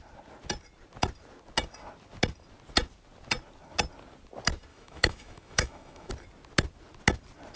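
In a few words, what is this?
ice chipper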